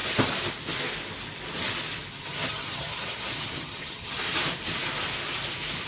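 Pots boiling on a stove: a steady bubbling hiss of simmering liquid, with a few brief clicks.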